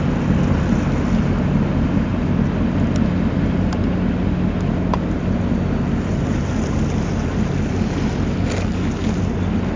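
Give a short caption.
Container ship's engine running steadily as it passes, a low hum with several steady tones that slowly fades as the ship draws away. Wind gusts on the microphone come and go.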